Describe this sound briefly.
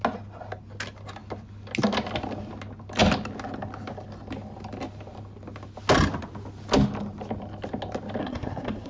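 A Sizzix Big Shot die-cutting machine is hand-cranked, running the plastic cutting-plate sandwich with a metal stitched-rectangle die and cardstock through its rollers. The cranking gives runs of rattling and crunching, broken by several sharp knocks and clunks as the plates are moved.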